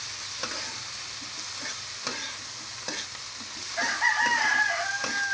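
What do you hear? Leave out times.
Crickets frying and sizzling in a pan, stirred with a metal spatula that clicks and scrapes against the pan at a regular pace.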